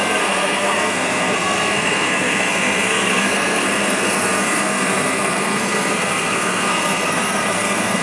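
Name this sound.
circular saw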